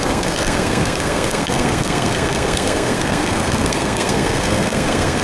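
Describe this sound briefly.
Underwater ambient sound picked up by a camera in a waterproof housing: a steady hiss with scattered, irregular sharp clicks.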